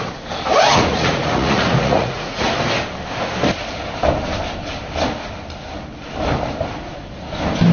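Zipper of a hooded parka pulled open in one quick rising stroke about half a second in, followed by the rustle of the jacket's fabric as it is taken off and handled.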